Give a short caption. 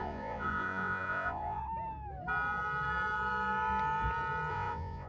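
Car horn sounding in long blasts.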